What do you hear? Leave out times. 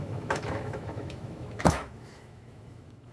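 Panelled pocket door sliding in its track.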